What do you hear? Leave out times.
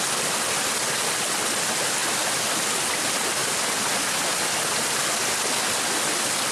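Small spout of stream water falling over a bank and splashing onto stones in a shallow pool: a steady, even rush and splash of water that does not change.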